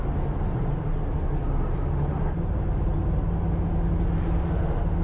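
Vehicle engine running steadily while driving, a low drone with road and wind noise.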